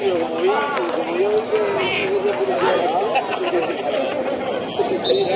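Several people talking over one another in a steady chatter, with no single voice standing out. A faint steady hum runs underneath.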